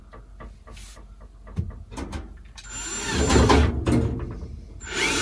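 Cordless drill being handled with small clicks and rattles, then running for about two seconds, starting a little after two and a half seconds in, as it drives a screw.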